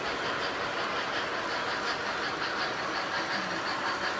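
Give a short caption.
Model passenger train with twin diesel locomotives rolling along the layout track: a steady running noise of wheels and motors.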